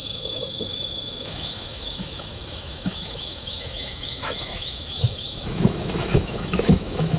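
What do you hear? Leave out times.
A steady, high-pitched insect drone holding one tone.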